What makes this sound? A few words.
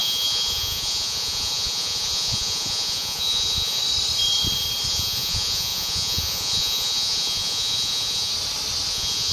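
wind chime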